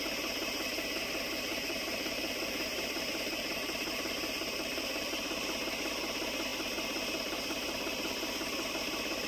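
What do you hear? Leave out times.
Tractor's diesel engine running steadily at a constant speed, powering a tractor-mounted crop sprayer.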